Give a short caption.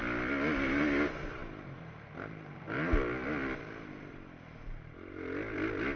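Motocross bike engine heard from the onboard camera.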